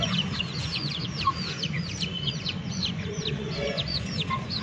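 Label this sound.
chick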